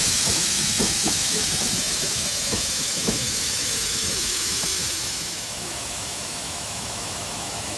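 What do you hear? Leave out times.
Jeddo Coal Co. 85 steam locomotive venting steam with a loud, steady hiss as the train moves away.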